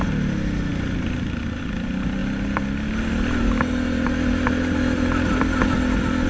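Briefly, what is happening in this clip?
Quad bike engine running under way.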